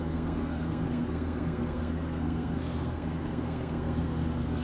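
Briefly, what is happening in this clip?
Steady low mechanical hum of the city below, with scattered faint, high bird chirps.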